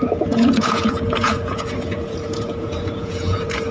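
Domestic pigeon cooing low and briefly in the first second and a half, with a few light knocks. A faint steady hum runs underneath.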